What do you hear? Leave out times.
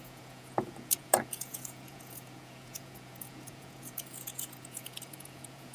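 Origami paper being handled, glued and folded by hand.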